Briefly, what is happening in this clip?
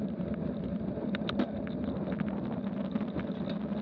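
Steady rush and rumble of a cyclocross bike at race speed as heard by a Garmin VIRB action camera riding along: wind on the microphone and tyres on pavement and grass, with frequent sharp clicks and rattles from the bike and camera jolting over bumps.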